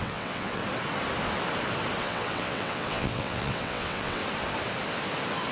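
Small sea waves breaking in the shallows and washing up the beach: a steady, rushing hiss of surf.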